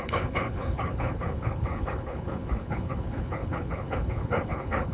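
Dog panting softly in quick, even breaths, about four or five a second.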